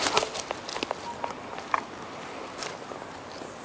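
Light rustling and a few soft clicks and taps from handling in dry forest leaf litter, busiest in the first second and then fading to a faint hiss.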